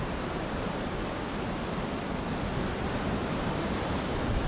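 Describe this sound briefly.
Ocean surf washing onto a sandy beach, with wind buffeting the microphone in gusts.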